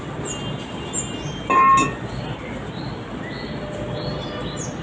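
A single bright clink about two seconds in that rings on briefly, like a struck chime, over small birds chirping with short high downward notes.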